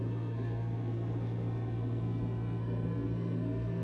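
A steady low hum from a running motor or electrical appliance, unchanging throughout, with no other distinct sounds.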